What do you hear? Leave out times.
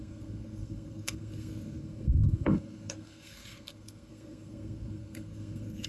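Hands handling small plastic cosmetic containers.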